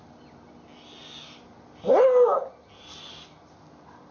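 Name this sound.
dog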